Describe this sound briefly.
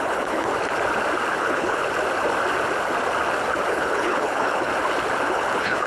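River current running steadily, a continuous rush of flowing water, with a few short sharp clicks.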